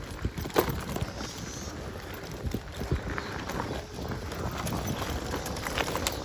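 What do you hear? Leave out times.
Mountain bike rolling fast over a bumpy dirt trail: tyre roar with irregular rattles and knocks from the bike and its frame bag.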